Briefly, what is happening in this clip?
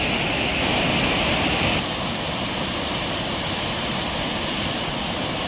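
Steady rush of white-water river rapids in high flow.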